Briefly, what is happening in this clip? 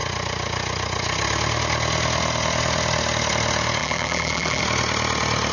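The four-cylinder diesel engine of a 1950s Nuffield Universal 4 tractor running as the tractor drives across grass.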